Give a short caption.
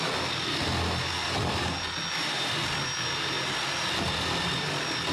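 Chainsaw running and cutting into the wooden boat transom, with a steady high whine and a lower tone that swells and drops again and again as the bar bites into the wood.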